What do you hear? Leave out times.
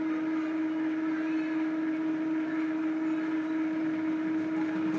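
Epson ink-tank printer running its ink-charging cycle after a refill: a steady motor whir with one constant low tone, as the printer draws the new ink into itself.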